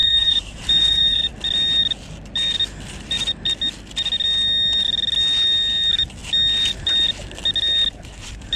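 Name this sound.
pinpointer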